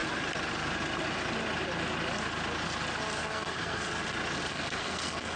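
Safari game-drive vehicle's engine idling quietly, a low steady hum under a faint hiss, with a few soft clicks.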